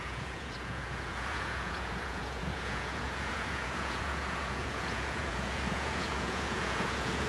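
Approaching narrow-gauge steam train on the Lößnitzgrundbahn: a steady rumble growing slowly louder, with wind on the microphone.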